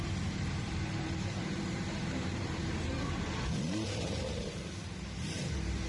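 Ferrari supercar engines idling in a slow-moving line, a steady low rumble. About three and a half seconds in, one engine is blipped in a quick rising rev, the loudest moment.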